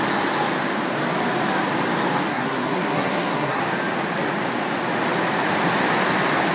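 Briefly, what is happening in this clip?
Ice karts driving around an indoor ice track: a steady, even noise of kart motors and tyres on the ice, with no single pass standing out.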